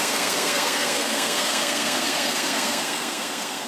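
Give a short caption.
Wheeled asphalt paver's diesel engine and machinery running loud and steady at close range while it lays bituminous hot mix.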